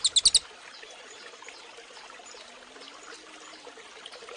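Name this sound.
songbird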